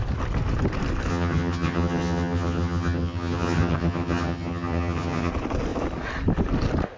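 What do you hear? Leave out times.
Wind buffeting the action-camera microphone and a Giant Reign enduro mountain bike's tyres and frame rattling over a rough dirt trail at speed, with many small knocks and clicks.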